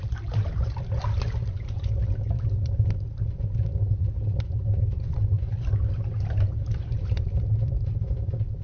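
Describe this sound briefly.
Water trickling and splashing by hand in a basin during a bath, with scattered light clicks over a steady low rumble.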